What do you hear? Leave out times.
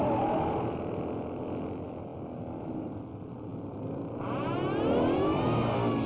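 Motorcycle engines running together.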